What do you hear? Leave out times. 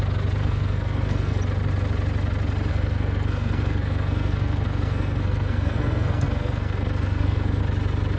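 1975 International 574 tractor engine idling steadily, heard from inside the cab.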